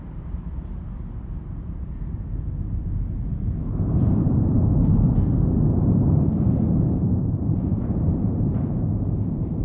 Freight Train From Under the Bridge - 30 Peter Hughes Dr, Fremantle WA 6160, Australia - Freight Train Under The Bridge
This is a fairly amateur recording, but it is one Ive been trying to get for a couple of weeks now.
The sound under the bridge when a freight train comes past is quite other-worldly, and very different from the passenger train. I have tried to capture this many times, but the timing is awkward as I need to cycle quickly from work to catch this particular freight train. Sometimes I'm too late, sometimes I'm early and I leave before its arrived.
What I love about it is how quickly the sound attacks after a very feint and relatively long build-up. The locomotive is quite loud, and the following carriages are relatively quieter. However, the sound just vanishes as quickly as it attacks when it leaves the bridge and leaves you in a relative silence.
The bridge underneath is an interesting shape - I will take a photo of it and add it to this description.
zoom h2n surround mode. zoom windjammer. ATH-Mx40 headphones.
30 November 2017, ~18:00